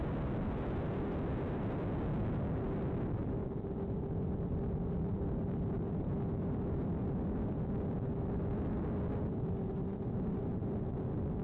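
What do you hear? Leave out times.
Electric motor and propeller of an FPV aircraft buzzing at a steady pitch under loud rushing noise.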